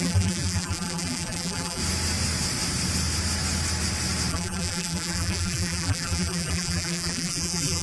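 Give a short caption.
Steady low engine rumble.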